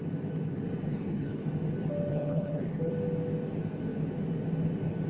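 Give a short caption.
Inside the cabin of a Boeing 737-800 taxiing, its engines giving a steady rumble and hum with a faint whine.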